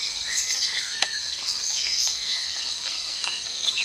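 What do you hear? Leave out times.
Forest ambience.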